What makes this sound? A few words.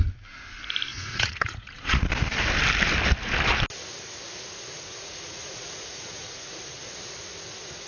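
whitewater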